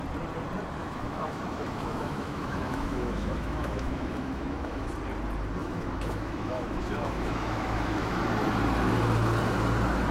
Hradec Králové, Czech Republic - Summer City Night Walking